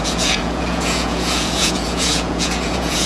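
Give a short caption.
Quick back-and-forth rubbing strokes on an oak joint, working very fine oak sawdust into the glue squeezing out of it.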